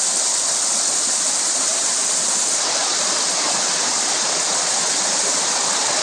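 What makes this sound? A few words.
waterfall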